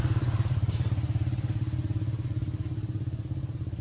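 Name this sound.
motor traffic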